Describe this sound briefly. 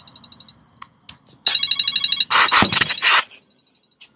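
Socket ratchet clicking in quick metallic runs as a bolt is cranked into the engine block's fuel-pump mounting hole to clean out its dirty threads. The first run is faint.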